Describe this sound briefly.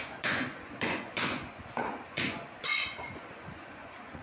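Meat cleaver chopping beef ribs on a wooden tree-trunk chopping block.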